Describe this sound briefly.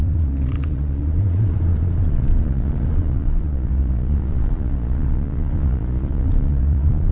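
A car being driven: a steady low rumble of engine and road noise.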